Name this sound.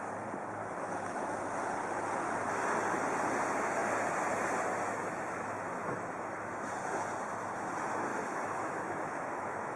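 ocean waves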